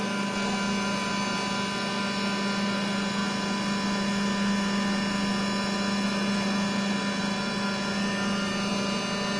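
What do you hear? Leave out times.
Atlas Copco ZR300 industrial air compressor running unloaded with a steady hum of many tones.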